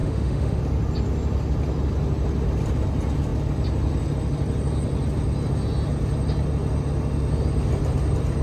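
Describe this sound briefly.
Heavy diesel truck engine running steadily with a low drone.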